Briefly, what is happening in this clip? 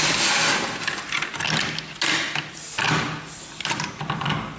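Scattered clicks, taps and scraping of a sheet-metal gear plate and its plastic gears being worked loose and lifted off an HP Laser 100-series printer's steel frame.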